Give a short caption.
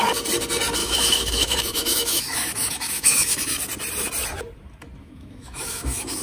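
Abrasive strip rubbed by hand through the twisted stem of an apple-burl goblet, a dry rubbing.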